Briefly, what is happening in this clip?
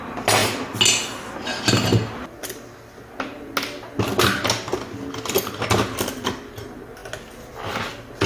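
Handling noises over a motherboard on a workbench.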